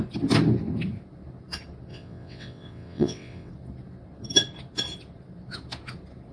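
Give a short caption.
Scattered light clicks, taps and clinks of small objects being handled close to the microphone.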